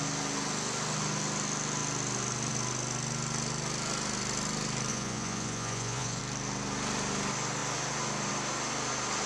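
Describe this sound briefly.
High-speed floor burnisher running continuously as it is pushed over a polished hard floor during spray buffing: a steady machine hum with a high whine over it.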